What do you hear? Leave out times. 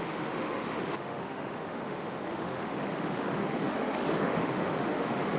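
Sea waves breaking on a beach.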